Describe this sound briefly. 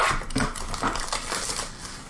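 Cardboard trading-card boxes and packs handled in a plastic bin.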